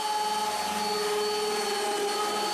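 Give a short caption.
Cordless drill spinning an internal pipe cutter inside a drain pipe, cutting the pipe down below the subfloor surface.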